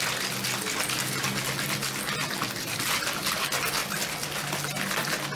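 A bottle of water, rose water and glycerin being shaken hard by hand, the liquid sloshing inside in a quick, continuous swishing rattle. It stops abruptly just before the end.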